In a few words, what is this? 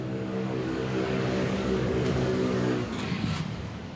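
engine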